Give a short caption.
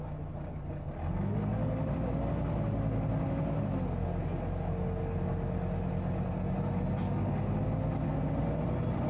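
Volvo B9TL double-decker bus's engine pulling under load, heard inside the bus.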